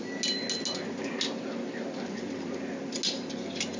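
A ring of metal measuring spoons jangling as they are handled, giving a few separate light clinks, the loudest about three seconds in.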